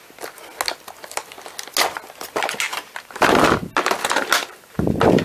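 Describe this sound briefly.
Cardboard packaging being cut with scissors and handled: many scattered sharp snips and clicks.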